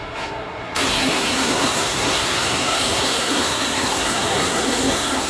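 Aerosol can of brake cleaner spraying onto a brake line fitting: one continuous loud hiss that starts suddenly about a second in.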